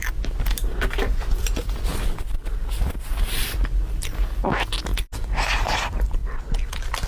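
Close-up eating and handling noises: a metal spoon scraping and clicking against a cupcake cup, with rustling of plastic gloves and a napkin, over a constant low hum.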